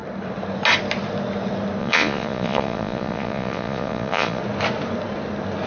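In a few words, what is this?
knife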